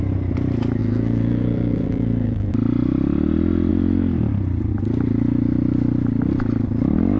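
A 2019 Thumpstar 140cc pit bike's single-cylinder four-stroke engine runs while being ridden, its pitch rising and falling with the throttle several times. Scattered short clicks sound over it.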